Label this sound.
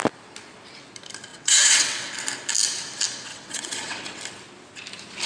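fish tape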